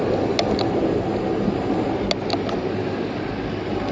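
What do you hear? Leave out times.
Wind rushing over the microphone of a camera on a moving bicycle, a steady buffeting noise.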